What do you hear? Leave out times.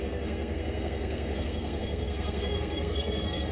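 An engine idling steadily with a low, even hum.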